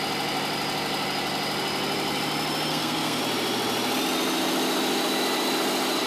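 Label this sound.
diesel engine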